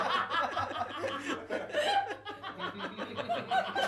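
Several people laughing together in short, broken bursts, over a steady low hum.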